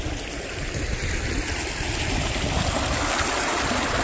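Flowing river water, a steady rushing that grows louder about halfway through.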